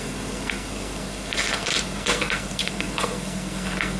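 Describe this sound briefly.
Crinkling of plastic film and light clicking taps of hands at a kitchen counter as sliced cold cuts are laid onto rolled potato dough.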